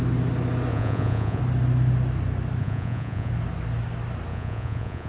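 Steady low engine hum of a motor vehicle running nearby, easing off slightly in the second half.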